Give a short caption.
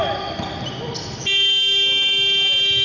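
Indoor basketball game: players' voices and a basketball bouncing echo in a large gym.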